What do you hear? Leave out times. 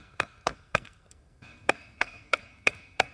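A knife being batoned through a green hazelnut stick on a stump.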